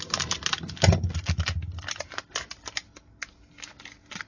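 Crinkly anti-static plastic bag being handled around a small circuit board: rapid crackles and clicks, thickest in the first couple of seconds and thinning out toward the end, with a dull thump about a second in.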